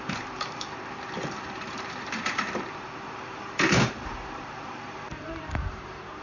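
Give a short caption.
Plastic clicks and rustling as a Dyson bin is handled and emptied.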